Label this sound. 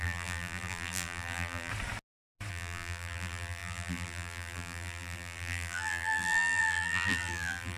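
rooster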